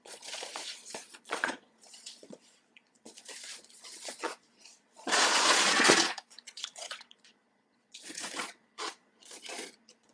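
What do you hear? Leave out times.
Cardboard boxes and packaging being handled and shifted, with irregular scrapes and rustles and clinks of the bike carrier's metal parts.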